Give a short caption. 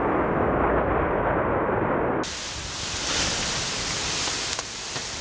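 Explosive volcanic eruption.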